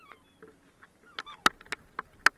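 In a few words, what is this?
hail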